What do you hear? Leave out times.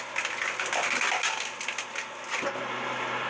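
Electric motor of a homemade screw-cone log splitter running with a steady hum while its spinning threaded cone bores into pieces of wood.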